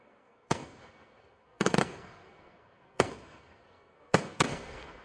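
Aerial firework shells bursting overhead in sharp bangs at irregular intervals, each trailing off as it echoes away. There is a quick cluster of three bangs about two seconds in and a close pair near the end.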